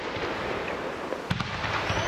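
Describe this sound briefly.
Fireworks display: a rapid, continuous string of bangs and crackles from aerial shells bursting.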